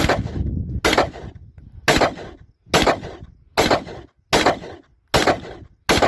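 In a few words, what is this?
pistol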